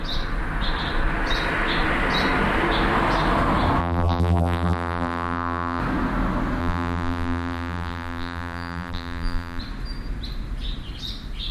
旭海路62號, Pingtung County - Bird and Traffic sound
In front of the small temple, birds sound, Traffic sound
Pingtung County, Taiwan, 2 April, 12:16